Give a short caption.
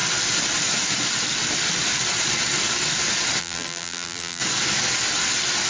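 Facial steamer running with a steady, high hiss of steam.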